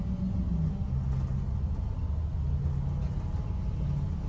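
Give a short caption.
Navistar VT365 V8 turbo-diesel of a school bus running under way, heard from inside the passenger cabin along with road noise, on freshly replaced injectors.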